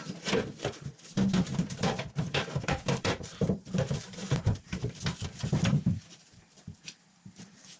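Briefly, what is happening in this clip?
Handheld electric drill boring through a thin aluminium box wall in three runs. The motor whine rises, holds and falls with each trigger pull.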